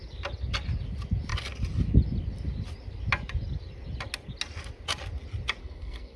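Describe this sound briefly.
A thin metal tool scraping and picking at packed dirt in a hole in a mini excavator's steel track frame.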